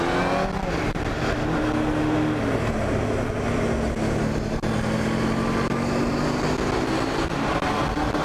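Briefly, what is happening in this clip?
Honda Hornet motorcycle engine running under the rider.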